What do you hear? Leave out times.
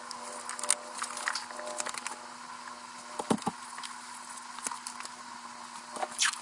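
Nitrile-gloved hands handling and smoothing a vinyl decal and masking tape on a plastic-film-covered model fuselage.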